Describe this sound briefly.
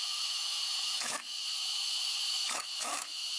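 About eight sharp, irregular clicks from the metal top mount, washers and new nut being fitted by hand onto a new rear shock absorber's shaft, over a steady hiss.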